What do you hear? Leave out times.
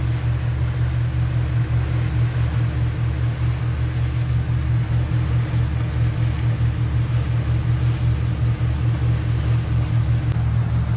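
Boat engine running at a steady speed: a low, even drone with a fast pulse.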